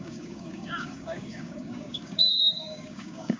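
Referee's whistle: one short, loud blast of about half a second, signalling that the free kick can be taken, with players' voices around it. A single thump follows about a second later.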